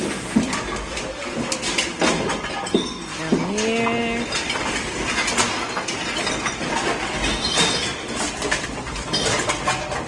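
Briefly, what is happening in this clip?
Aluminium cans and plastic bottles clattering and clinking onto a bottle-depot sorting counter as bags of recyclables are emptied and the containers are sorted.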